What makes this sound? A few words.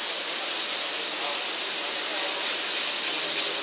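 welding arc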